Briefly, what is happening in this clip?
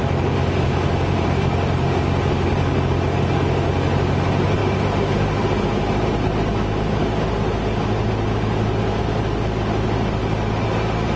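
Cessna 172's piston engine and propeller running steadily, heard inside the cabin.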